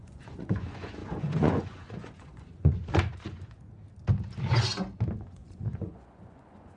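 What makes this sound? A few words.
thunks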